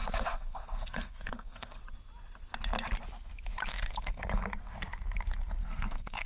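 Water sloshing and gurgling, heard through a microphone held under the lake surface, with irregular knocks and clicks throughout.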